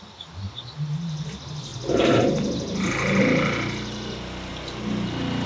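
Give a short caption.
Water running from a kitchen faucet into a stainless steel sink while the RV's fresh-water pump hums steadily.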